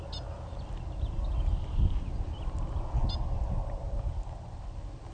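Wind buffeting the microphone with a steady low rumble, over the soft whir of a baitcasting reel being cranked to retrieve the lure, with two faint clicks.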